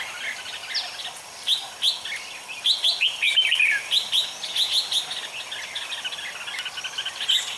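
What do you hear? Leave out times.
Red-whiskered bulbuls singing: short, bright chirping phrases, one after another.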